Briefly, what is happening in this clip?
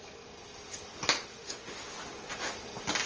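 Scattered clicks and knocks of a cooking utensil and dish being handled.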